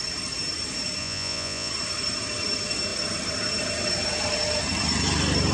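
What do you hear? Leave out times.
Steady low rumble of background noise.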